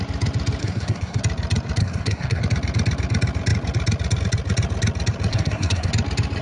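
570cc V-twin engine on a motorized bicycle running steadily, a rapid even stream of firing pulses.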